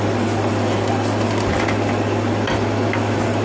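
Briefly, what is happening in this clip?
A steady low hum, with a few sharp light clicks scattered through it.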